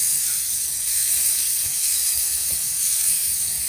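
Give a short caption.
Steam locomotive blowing off steam from its cylinder drain cocks in a loud, steady hiss as the train starts to pull away, with a low rumble of the train underneath.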